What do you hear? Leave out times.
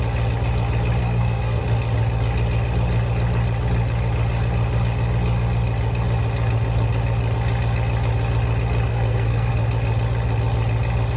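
Chevrolet Corvette's 6.2-litre V8 idling steadily through a loud exhaust, heard from behind the tailpipes in a concrete parking garage.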